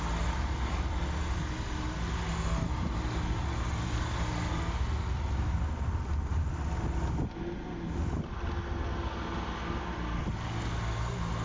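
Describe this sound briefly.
Mini excavator's diesel engine running under load, its engine note rising and falling in steps as the hydraulics work the boom and the machine tracks around.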